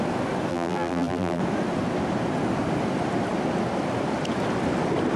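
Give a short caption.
Whitewater river rapids rushing steadily, a dense, even sound of churning water.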